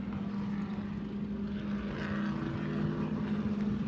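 A steady, low engine drone holding one pitch throughout.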